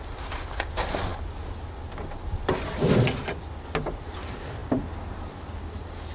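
A few rubbing and knocking sounds: light scrapes about half a second in, a louder short scuffing rush about two and a half seconds in, then two sharp clicks a second apart.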